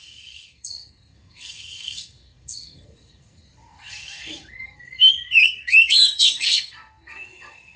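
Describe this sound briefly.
Oriental magpie-robin (kacer) singing.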